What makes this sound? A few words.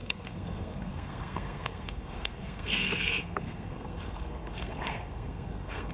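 insects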